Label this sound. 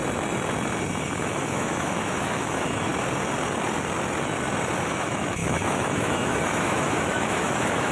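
angle grinder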